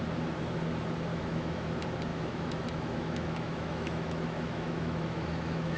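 Steady machine hum, with a few faint light ticks in the middle.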